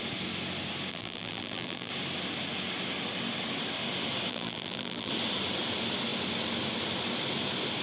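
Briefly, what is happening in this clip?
Belt-driven axial fans of a fin-fan air-cooled heat exchanger running steadily on test: a constant rush of moving air with a steady low hum underneath.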